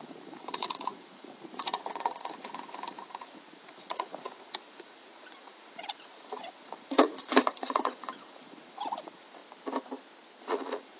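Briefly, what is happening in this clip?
Blue plastic rain barrels being dragged and set up on a wooden stand.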